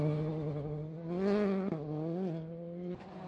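Rally car engine held at high revs through a corner, its note mostly steady with a brief dip and a couple of small rises, cutting off abruptly about three seconds in.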